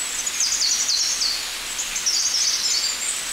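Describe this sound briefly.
Small birds chirping and calling, many quick high chirps and trills overlapping one another, over a faint steady background hiss.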